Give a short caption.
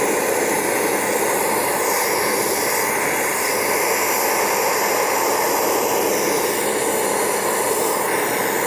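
Oxy-acetylene torch flame hissing steadily while brazing a copper refrigerant line joint.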